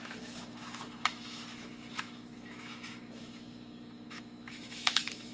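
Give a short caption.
A sheet of origami paper handled and folded corner to corner, with soft rustling and a few sharp crackles as the fold is pressed flat.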